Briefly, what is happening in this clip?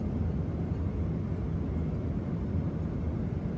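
Steady low drone of an airliner cabin in flight.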